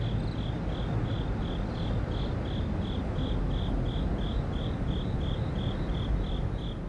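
Crickets chirping in a steady rhythm, about three chirps a second, over a low steady rumble. Both stop shortly before the end.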